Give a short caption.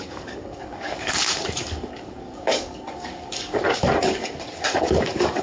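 A kitten playing with a feather wand toy on a soft floor mat: its paws scuff, scrabble and thump as it stalks and pounces. The sounds come in a few short bursts with single taps between them.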